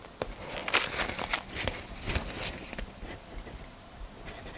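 Pokémon trading cards being handled: soft rustling and small clicks, mostly in the first three seconds, then quieter.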